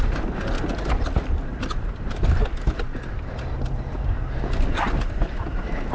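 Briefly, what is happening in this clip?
Wind buffeting an action camera's microphone on a mountain-bike ride over a rocky trail, with a dense rumble and many sharp rattles and knocks from tyres and bike on rock and dirt.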